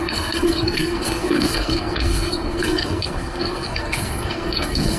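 Bicycle rolling along a paved sidewalk, rattling with many irregular small clicks and ticks over a steady low hum.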